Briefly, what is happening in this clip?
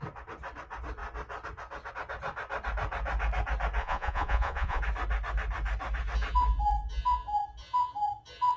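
A small wooden cuckoo-clock bellows board rubbed in fast back-and-forth strokes on an abrasive block, sanding off the old bellows paper and glue.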